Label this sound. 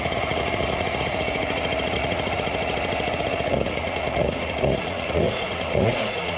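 dirt bike engine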